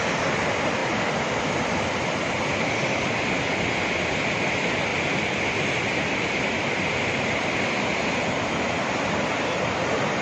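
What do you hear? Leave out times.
Steady rushing of a river in flood, fast muddy water churning and surging without a break.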